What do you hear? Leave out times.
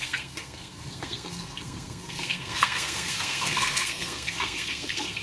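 Carrot and a whole onion frying in hot linseed and sunflower oil in a kazan: a dense sizzle with fine crackling that swells and eases. The vegetables are fried to take the excess smell out of the oil.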